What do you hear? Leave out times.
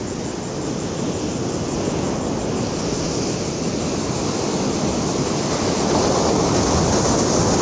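Waves breaking on a sandy shore with wind on the microphone.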